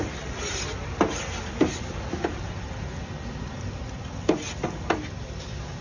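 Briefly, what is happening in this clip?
Sharp clicks and knocks of utensils and trays being handled on a steel food counter, about a dozen in irregular groups, over a steady low background rumble.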